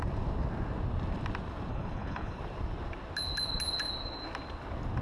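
Bicycle bell rung in a quick run of four dings about three and a half seconds in, over a steady rumble of wind on the microphone from riding.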